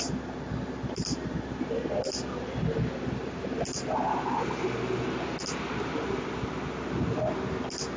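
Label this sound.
computer mouse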